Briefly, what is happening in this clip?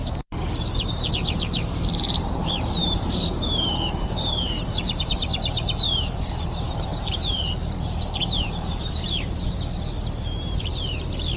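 Many small songbirds singing and calling together in a dense dawn-meadow chorus of quick chirps, trills and short whistled notes, over a steady low background rumble.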